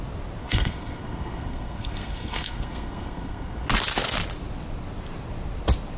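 Dry wooden sticks being snapped and tossed: a sharp crack about half a second in, a longer, louder crackling break about four seconds in, and a small knock shortly after.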